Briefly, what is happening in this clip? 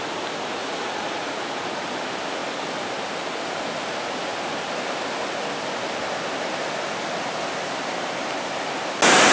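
Steady rush of creek water running over shallow rocky rapids.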